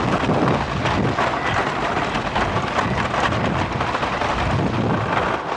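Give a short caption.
Wooden roller coaster train running at speed over its wooden track, heard from the front seat: a loud, continuous rumble full of rapid clattering from the wheels over the track joints.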